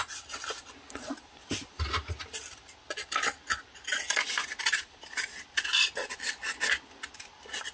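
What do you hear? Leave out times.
Thin laser-cut plywood pieces being fitted together by hand into a small box: irregular small clicks, taps and scraping as wooden tabs slot and rub into each other.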